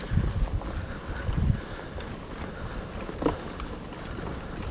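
Wind buffeting an action camera's microphone while riding a mountain bike on a dirt track, over a steady noisy hiss. Two strong low gusts come in the first two seconds, and a sharp click about three and a half seconds in.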